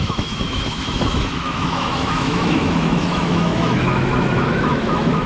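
Wind buffeting the microphone of a moving electric unicycle rider, with street traffic noise. A steady low droning tone comes in about one and a half seconds in.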